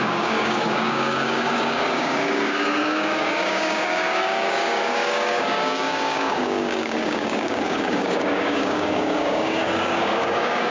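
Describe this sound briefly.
Several car engines running hard as demo cars lap a speedway oval, their pitches rising and falling in overlapping sweeps.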